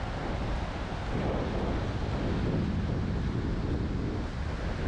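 Surf washing onto a sandy beach, stirred up after a typhoon, with wind buffeting the microphone in a steady low rumble.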